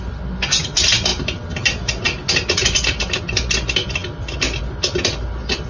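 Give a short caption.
Light, irregular metal clicks and taps as an intake manifold and carburetor are fitted by hand onto a Briggs & Stratton 5 hp flathead engine block.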